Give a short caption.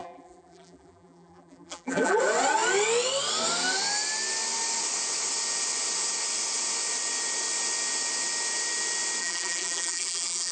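HiKOKI C3610DRJ cordless table saw running on its battery.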